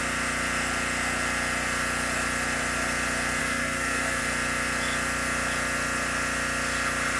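Pressure washer running steadily while spraying a dirt bike: a constant motor drone under a hiss of water jet.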